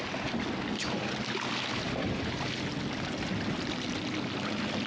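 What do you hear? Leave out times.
Wind on the microphone and water slapping against the hull of a small boat, with a low steady hum underneath and a few short knocks and clicks from handling gear on deck.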